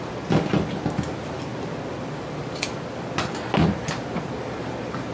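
Craft materials and tools handled on a cutting mat: a few light clicks and taps over a quiet room, the loudest about three and a half seconds in.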